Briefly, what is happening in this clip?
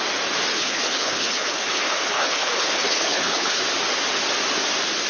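Steady rush of Bambarakanda Falls, Sri Lanka's tallest waterfall: water pouring down a rock face and splashing onto the rocks below.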